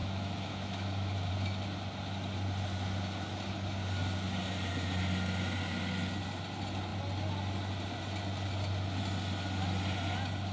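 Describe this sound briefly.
Kubota rice combine harvester's diesel engine running steadily with a constant low hum.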